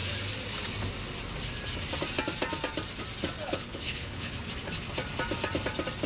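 Water steaming with a hiss in a hot wok over a gas burner, then from about two seconds in a quick scraping and clatter of a utensil worked round the inside of the wok, about five or six strokes a second.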